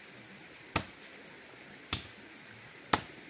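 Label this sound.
knocking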